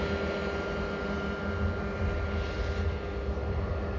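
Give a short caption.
Rotax 447 two-stroke engine and propeller of a MiniMax 1600R ultralight at takeoff power.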